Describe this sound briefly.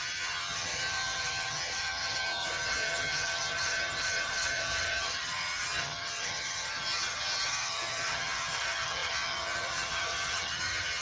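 Braun 6-in-1 electric shaver running with a steady buzz during a quick clean-up shave, its pitch wavering up and down as it is worked.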